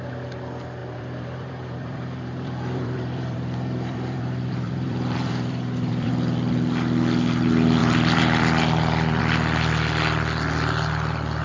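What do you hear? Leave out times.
Single-engine Cessna 172 at full takeoff power, its engine and propeller droning steadily on the takeoff roll and climb-out.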